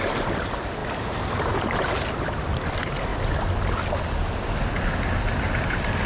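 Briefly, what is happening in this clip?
Steady running water of a trout river, an even noisy wash, with a low rumble underneath.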